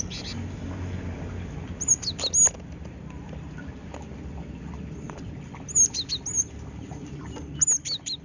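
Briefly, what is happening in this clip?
Cinereous tit (gelatik batu) calling.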